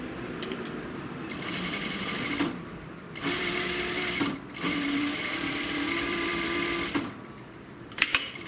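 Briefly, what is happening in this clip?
Juki industrial sewing machine stitching through jacket fabric in short stop-start runs.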